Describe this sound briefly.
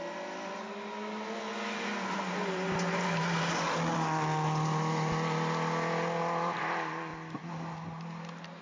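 A race-prepared hatchback's engine is revved hard up a hill-climb course. Its pitch repeatedly climbs through the gears and drops back for the bends.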